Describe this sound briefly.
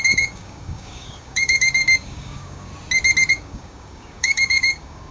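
Rainbow lorikeet calling over and over.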